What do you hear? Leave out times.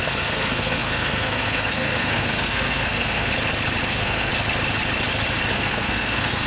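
2013 Ford Ranger's diesel engine idling, a loud, steady running noise with a faint high whine over it; the mechanic takes the engine to be misfiring on a cylinder.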